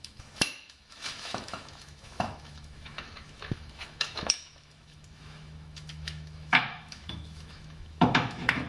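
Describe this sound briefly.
Irregular metal clanks, knocks and scraping from hand tools and a C-frame ball joint press being set up and worked on a Dana 30 steering knuckle while new ball joints are fitted.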